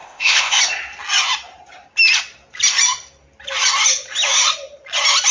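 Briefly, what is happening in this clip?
Pet lovebirds calling, a long run of short, harsh, high-pitched chirps in quick succession with brief gaps between them.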